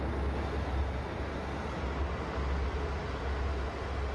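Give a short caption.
KiHa 185 series diesel railcar running slowly on the line: a steady low diesel engine rumble with wheel and rail noise, growing louder as the train draws close and passes.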